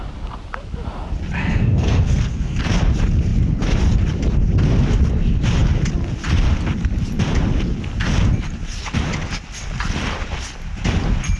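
Footsteps crunching through deep snow at a steady walking pace, with trekking poles planted alongside, over a low rumble of wind buffeting the microphone.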